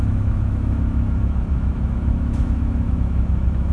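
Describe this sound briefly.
High-speed passenger boat's engines running with a steady low rumble and hum, heard inside the cabin.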